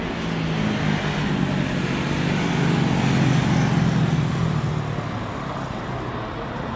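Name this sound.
jet airliner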